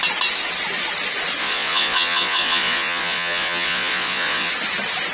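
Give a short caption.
Wooden spatula working fried potatoes in a small black metal pan and knocking against it.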